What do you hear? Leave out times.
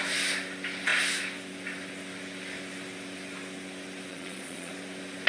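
Broom sweeping a hard floor in irregular scratchy strokes, with a few knocks from the broom and dustpan, over a steady low hum.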